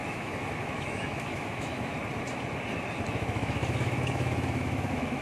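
Crane truck's engine running, driving the hydraulic crane as it holds and swings a small truck. It grows louder and heavier from about three seconds in.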